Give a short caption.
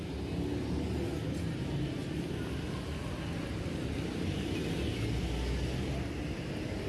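Street traffic: the engines of cars and motorcycles running and passing, a steady din.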